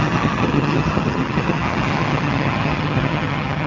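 Jet engines of a twin-engine airliner at take-off power, heard from behind as it rolls away down the runway: a steady rumbling noise whose higher hiss slowly fades.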